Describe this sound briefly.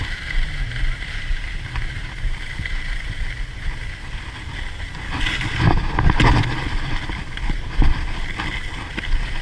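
Wind rumbling and buffeting on the camera's microphone as the skier runs down a groomed piste, with the skis hissing and scraping over packed snow.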